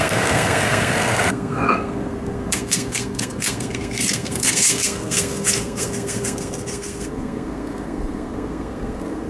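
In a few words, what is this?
frying egg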